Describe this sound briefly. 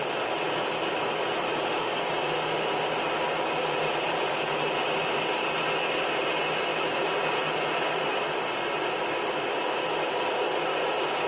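GE J79 turbojet engine running steadily on a test stand, a continuous broad jet roar with faint steady tones through it.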